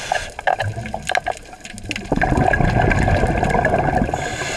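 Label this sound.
scuba regulator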